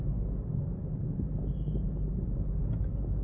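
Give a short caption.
Steady low rumble of road and engine noise inside a moving car's cabin.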